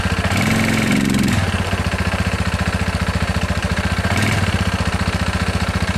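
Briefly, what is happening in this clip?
Bashan 250 ATV engine running at idle, revved briefly several times, each rev rising and falling back, as the quad is shuffled back and forth.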